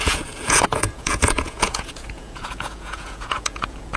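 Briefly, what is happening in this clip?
Handling noise.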